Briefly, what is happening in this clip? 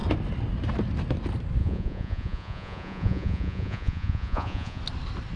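Rustling and crackling of a stiff black plastic membrane being handled, with scattered clicks and scuffs, over a steady low rumble.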